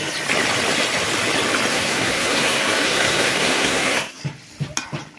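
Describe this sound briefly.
Chicken curry sizzling in a metal wok while a metal spatula stirs it, with frequent scrapes and knocks of the spatula against the pan.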